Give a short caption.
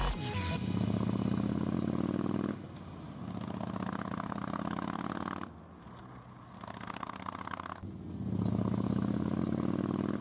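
Motorcycle engine under way.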